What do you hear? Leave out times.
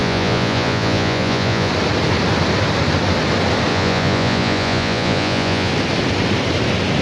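Waterfall cascading over rock terraces and stepped weirs: a steady, unbroken rush of falling water.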